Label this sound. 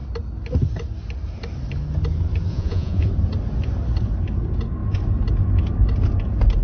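car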